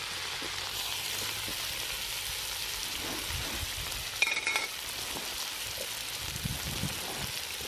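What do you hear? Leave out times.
Bacon sizzling in a hot cast-iron skillet, a steady frying hiss.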